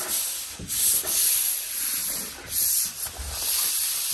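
Microfiber cloth and hand rubbing across matte vinyl on a car hood, a hissing friction sound in repeated strokes about once a second as the decal is smoothed down.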